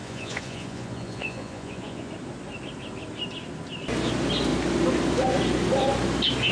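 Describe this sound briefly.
Wild birds calling.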